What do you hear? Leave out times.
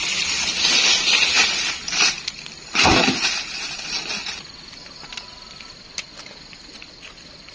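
Rustling and crackling of vegetation and wooden poles being handled.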